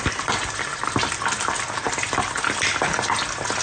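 Tomato sauce in olive oil sizzling in a pan, with scattered irregular pops and crackles.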